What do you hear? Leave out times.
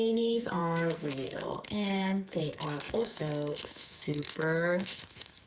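Pages of a small paper sticker book being flipped and handled, rustling and crinkling.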